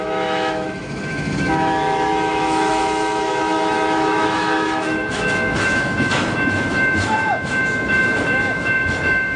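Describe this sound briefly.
BNSF double-stack intermodal freight train passing over a grade crossing.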